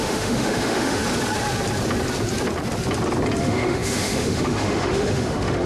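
Vekoma mine-train roller coaster running along its track, heard from a rider's seat: a steady rumble of the wheels on the rails mixed with wind rushing over the microphone. A brief hiss comes about three and a half seconds in.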